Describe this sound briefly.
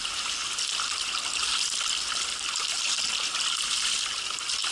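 Sea kayak moving through choppy water: a steady splashing and trickling of water along the hull, full of small irregular crackling splashes.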